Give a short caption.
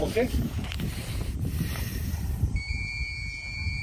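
Uneven low rumble of wind on the microphone outdoors.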